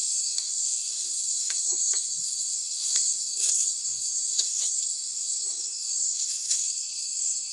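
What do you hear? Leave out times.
Steady high-pitched chorus of night insects trilling continuously.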